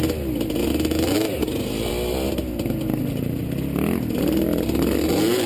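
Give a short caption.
Dirt bike engine heard from the rider's helmet, running continuously with its pitch rising and falling as the throttle opens and closes over a rough track.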